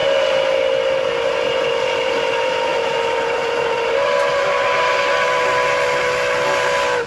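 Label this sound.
steam locomotive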